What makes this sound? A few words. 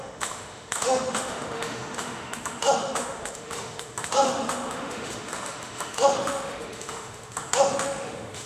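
table tennis ball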